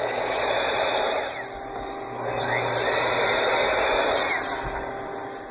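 Makita LS1018 10-inch sliding compound miter saw making two crosscuts through cypress boards, each about two seconds long with a short pause between. The motor whine rises at the start of each cut and winds down at the end.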